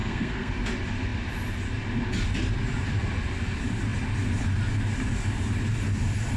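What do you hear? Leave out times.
Steady rumble of a railway passenger coach rolling along the track, heard from its rear end, with a few sharp clicks and knocks from the wheels and running gear.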